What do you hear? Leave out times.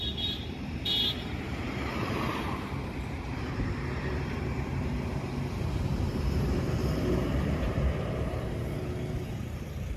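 Road traffic passing: a steady low engine and tyre rumble that swells and fades as vehicles go by.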